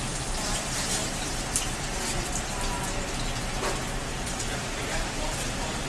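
A piece of meat sizzling in hot oil in a small stainless steel frying pan, with a steady hiss and scattered small crackles and pops.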